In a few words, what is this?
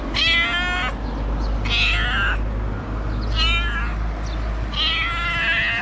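cat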